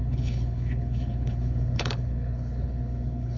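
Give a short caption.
Light rustling and small taps of hands working paper flaps and balsa sticks on a model-airplane plan sheet.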